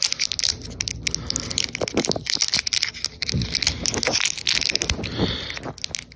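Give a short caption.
Clear plastic battery wrapper being torn and crinkled by hand.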